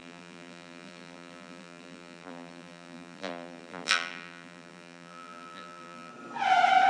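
Speed-change levers on the headstock of a Monarch T-lathe being shifted, with three clunks over a steady machine hum. Near the end the spindle starts and the big faceplate comes up to speed with a loud whine from the drive.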